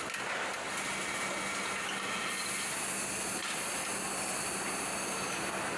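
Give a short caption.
Truck assembly-line factory noise.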